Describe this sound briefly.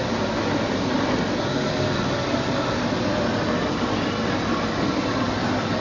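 Steady background din of a street-side stall with faint distant voices. Light clicks and scrapes of a metal spoon stirring pancake batter in a plastic tub.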